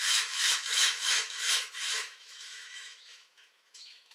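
Window roller blind being pulled closed by hand: a rhythmic rasping rub, about three strokes a second, that stops about two and a half seconds in, followed by a few faint rustles.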